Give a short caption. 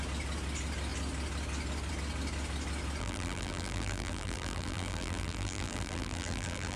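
Old Yale forklift's engine test-started with the key.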